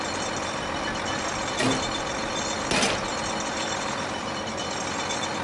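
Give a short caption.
Mini tractor's small motor running steadily.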